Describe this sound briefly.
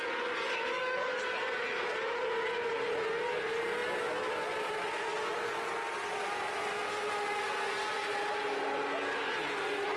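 Several winged 600cc micro sprint cars running together on a dirt oval, their motorcycle engines at high revs, pitch wavering up and down as they lap.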